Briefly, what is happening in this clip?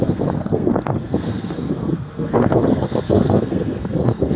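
Wind buffeting the microphone in uneven gusts, with a crowd's voices underneath.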